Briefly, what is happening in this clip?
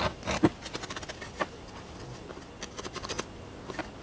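Wood chisel pushed by hand, paring and scraping waste out of dovetail sockets: faint, irregular clicks and scratches.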